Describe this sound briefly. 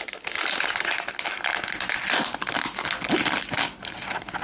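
Foil-lined wrapper of a 2017 Panini Prestige football retail pack crinkling as it is pulled open and handled to get the cards out: a dense, irregular run of sharp crackles.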